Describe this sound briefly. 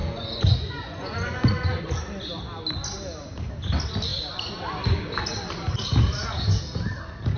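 Live basketball play in a large gym: a ball bouncing on the hardwood floor among players' footfalls, with voices and a laugh from players and onlookers.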